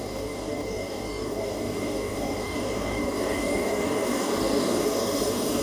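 1/14-scale RC dump truck driving closer over dirt, its engine sound running steadily with a thin high whine and getting a little louder as it comes near.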